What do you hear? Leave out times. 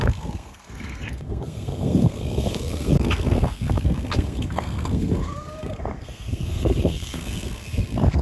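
BMX bike riding on concrete: tyres rolling.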